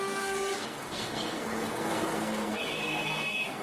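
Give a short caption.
Vehicle horns honking over street traffic noise.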